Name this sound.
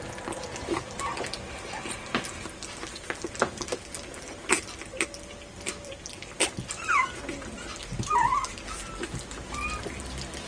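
puppy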